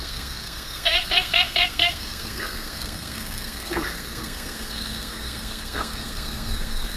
桃米溪, Puli Township - Frogs chirping
Frogs chirping
Binaural recordings
Sony PCM D100+ Soundman OKM II